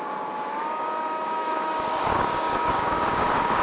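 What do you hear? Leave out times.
Onboard sound of a Mini Drak FPV flying wing's electric motor and propeller: a steady whine over the rush of wind.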